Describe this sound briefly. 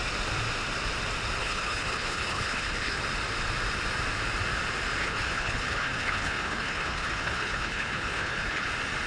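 Mountain stream rushing over rocks: a steady, even rush of water.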